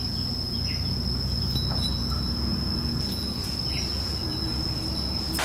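An insect's steady high-pitched drone over a low background rumble, stopping abruptly near the end.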